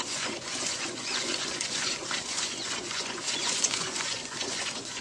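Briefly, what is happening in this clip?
Cow being milked by hand into a steel bucket: rhythmic squirts of milk hissing into the pail, one after another.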